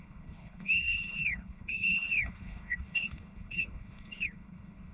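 A series of clear whistled notes at one high pitch. Most are held about half a second and slide down at the end; the ones after the middle are shorter. A steady low rumble runs underneath.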